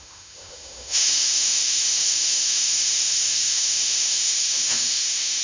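A loud, steady hiss, like steam or air escaping, that starts suddenly about half a second in and cuts off suddenly near the end.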